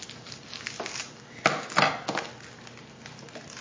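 Crinkling and rustling of a scrapbook paper pack's packaging and sheets being handled, with a few sharper crackles about halfway through.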